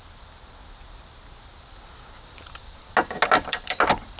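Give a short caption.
Steady high-pitched insect buzzing.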